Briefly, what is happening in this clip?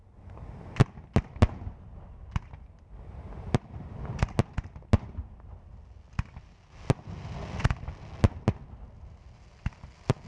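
Aerial fireworks shells bursting in sharp, loud bangs.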